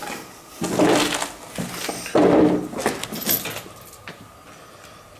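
Debris scraping and rattling on a littered floor as someone moves through it. A sharp knock comes first, then two louder noisy scrapes about a second and a half apart, then a few lighter knocks and a rattle.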